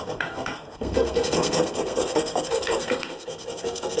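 A stiff-bristled trim brush scrubbing black plastic car door trim with trim cleaner, a quick rhythmic back-and-forth rasp. A few sharp clicks stand out, twice early on and three times near three seconds in.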